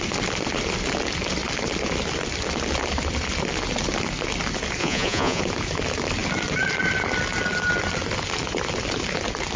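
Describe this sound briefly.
Steady rain with many distinct drop hits.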